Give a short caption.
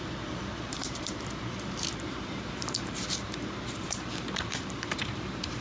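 Scattered light clicks and taps of small objects being handled, irregular and a few louder than the rest, over a faint steady room hum.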